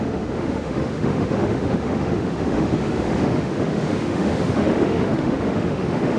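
Heavy storm surf breaking and washing ashore in a steady rushing roar, with strong wind buffeting the microphone.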